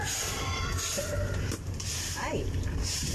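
Horses chewing leafy branches, with repeated crisp crunching.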